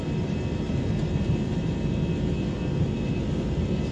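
Steady rumble of an airliner's jet engines and its wheels rolling on the runway, heard from inside the passenger cabin.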